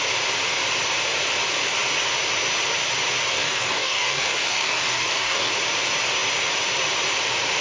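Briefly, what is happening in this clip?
Blade motors of a double-head cut-off saw with 530 mm carbide-tipped blades spinning up.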